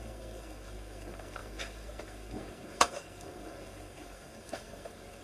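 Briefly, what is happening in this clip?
A metal ladle knocking a few times against a cooking pot as chicken pieces are lifted out of the boiling soup; sparse, sharp clicks.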